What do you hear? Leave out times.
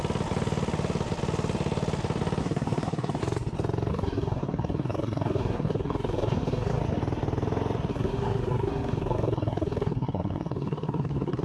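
Mini bike's small single-cylinder engine running close to the microphone, a loud, steady, rapid firing beat.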